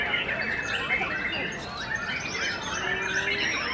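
White-rumped shamas (murai batu) singing, several birds at once: a dense, unbroken tangle of rapid whistled phrases and trills.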